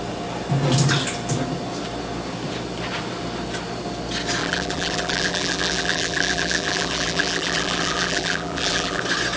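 Stick stirring thick black acrylic pouring paint in a plastic cup, a faint steady scraping and rubbing against the cup wall that starts about three and a half seconds in and pauses briefly near the end, after a soft knock about half a second in.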